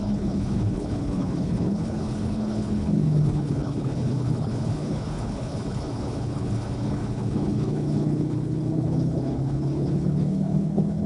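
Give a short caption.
2014 Volkswagen Golf VII R's turbocharged 2.0-litre four-cylinder engine heard from inside the cabin while being driven hard, its pitch climbing under throttle and dropping again several times as the driver lifts and brakes for corners.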